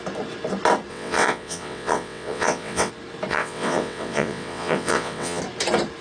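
About a dozen sharp knocks and metallic clinks, irregularly spaced, as a wooden block is set and clamped in a small cast-metal bench vise and the vise's sliding handle bar is worked.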